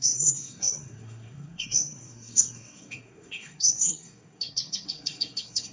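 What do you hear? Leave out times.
Sunbird ('kolibri') singing.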